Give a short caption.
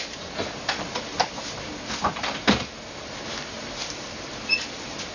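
Scattered clicks and knocks of a fold-down snack table at a railway coach's side berth being handled.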